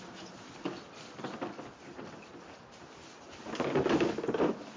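Bicycle being brought to a stop and handled: scattered clicks and knocks, with about a second of louder rustling and scraping a little before the end.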